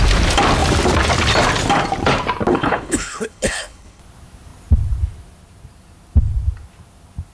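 A door blown apart by an explosion, with splintering wood and debris crashing and clattering as it dies away over about four seconds. Then two heavy low thuds about a second and a half apart.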